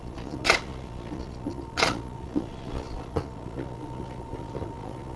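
Camera shutter clicking twice, about a second and a half apart, followed by a few faint ticks.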